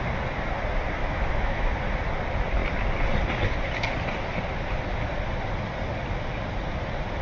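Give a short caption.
Steady wind rushing through the pine trees and over the outdoor microphone, with a low rumble underneath.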